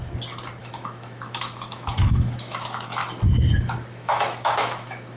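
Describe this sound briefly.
Scattered clicks and rustles of computer keyboards being typed on, over a steady low hum.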